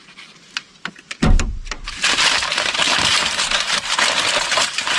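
Aluminium foil crinkling and crackling as it is folded and crimped shut around corn on the cob by hand, starting about two seconds in. Just before it there is a single low thump.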